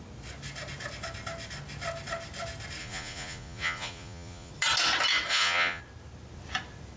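Marking tool scratching layout lines on a steel tube against a square: light, quick scratching strokes, then a louder scrape lasting about a second about four and a half seconds in, and a single click near the end.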